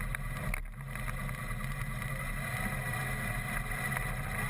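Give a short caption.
Vehicle engine running steadily at road speed, with wind and tyre noise.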